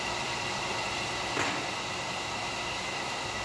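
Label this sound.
power grinder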